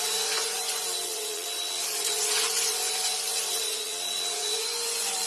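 Bissell upright vacuum cleaners running together: a steady motor drone with a thin high whine as the vacuum is pushed over a gritty carpet. A few faint crackles come from grit being sucked up, and the drone shifts a little in pitch about four and a half seconds in.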